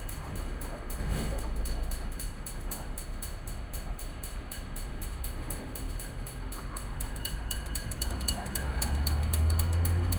Trumpet, Riding a bicycle bells do recycle, The crowd, Bicycle brake sound, Traffic Sound, Binaural recording, Zoom H6+ Soundman OKM II